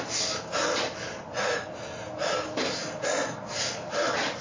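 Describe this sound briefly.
Irregular clatter and knocks of objects being handled.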